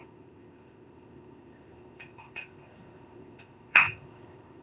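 Light taps and clicks of pie-dough work on a wooden board, then one sharp knock with a brief ring about three and a half seconds in, a hard object set down or struck on the counter. A steady low hum lies underneath.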